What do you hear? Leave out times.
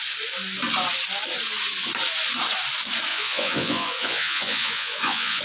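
Chicken pieces with garlic and onion frying in hot oil in a wok: a steady sizzle, with a spatula scraping and tapping against the pan.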